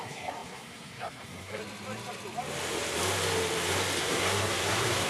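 Suzuki Santana trial 4x4's engine running, then revving up hard about two and a half seconds in and staying loud with a wide rush of noise.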